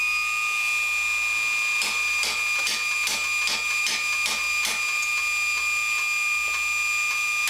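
Forging press running while it squeezes a red-hot iron bar into a round form, a steady high-pitched whine with a regular ticking, about two to three clicks a second, for a few seconds after about one and a half seconds in and again near the end.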